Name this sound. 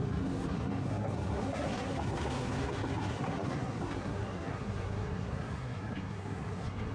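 engine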